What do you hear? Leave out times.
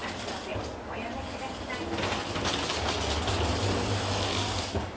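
Railway station platform ambience: the steady running noise of a train nearby, with voices in the background and a few brief clatters.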